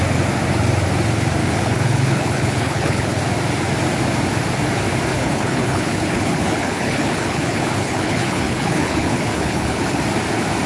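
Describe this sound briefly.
Fast, shallow river water rushing steadily over the riverbed.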